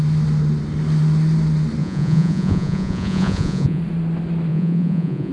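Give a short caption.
Yamaha FX Cruiser HO WaveRunner's four-stroke engine running steadily at cruising speed across choppy water, with wind and spray rushing past.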